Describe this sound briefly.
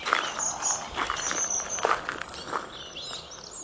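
Small garden birds singing and calling.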